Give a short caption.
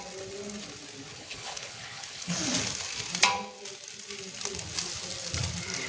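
Steel spoon scraping and knocking against a large aluminium pot as rice is spread in a layer over chicken gravy for biryani.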